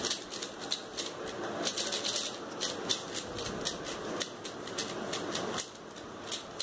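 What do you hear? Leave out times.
A GuoGuan YueXiao 3x3 speedcube being turned fast by hand during a blindfolded solve. The plastic layers click in quick runs of turns, each run separated by short pauses.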